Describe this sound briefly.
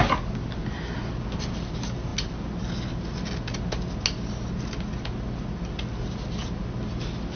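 Scissors snipping.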